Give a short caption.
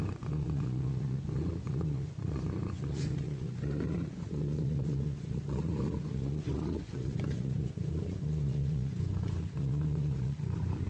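Mother tabby cat purring steadily while being stroked.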